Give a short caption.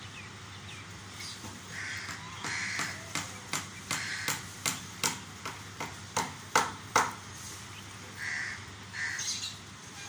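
A backyard flock of chickens, ducks and pigeons.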